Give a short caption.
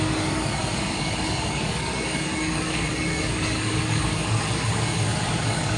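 Vacuum motor running steadily with a rush of air and a low hum, drawing air out from behind a new vinyl pool liner to pull it into place.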